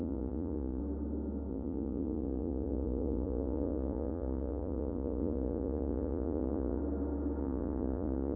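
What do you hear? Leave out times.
Large tam-tam kept sounding with a soft mallet: a dense, sustained wash of many overlapping tones with no distinct strikes, swelling and ebbing slowly.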